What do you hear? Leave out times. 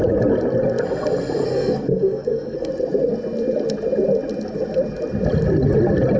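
Scuba regulator breathing heard underwater.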